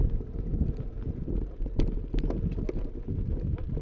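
Wind buffeting an action camera's microphone: a dense low rumble, with a few sharp clicks scattered through it.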